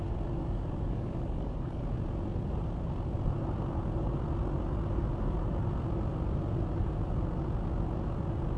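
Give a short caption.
Steady road and engine noise of a car driving on a motorway, heard from inside the cabin through the dashcam's microphone, with two brief knocks.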